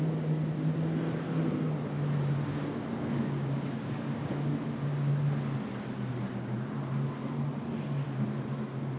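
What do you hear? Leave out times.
Surf and rough water rushing.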